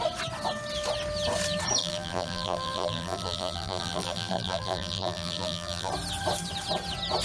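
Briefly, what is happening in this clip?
Chickens clucking, with a dense high chirring throughout.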